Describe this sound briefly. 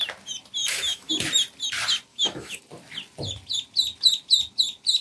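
Ducklings peeping.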